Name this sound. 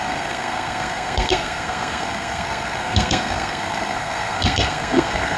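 computer mouse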